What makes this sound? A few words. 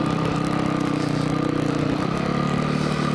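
dirt bike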